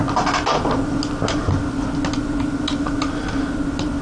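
Irregular light clicks and taps of oscilloscope probe and leads being handled on a workbench, over a steady hum.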